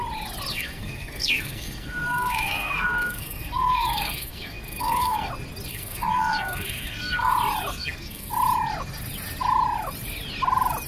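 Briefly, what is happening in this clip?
Wild bird calling a long series of short, downward-slurred notes that come faster and faster.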